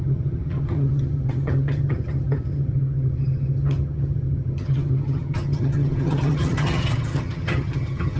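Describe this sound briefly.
Elevator car running between floors: a steady low hum and rumble with scattered clicks and rattles.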